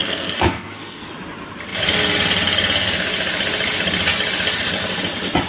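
Sewing machine stitching in one steady run of about four seconds, starting about one and a half seconds in. A sharp click comes just under half a second in and another just before the run ends.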